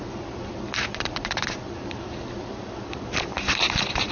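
Handling noise on an iPod's built-in microphone: two short bursts of quick scratchy clicks, about a second in and again past the three-second mark, as something rubs and taps against the device.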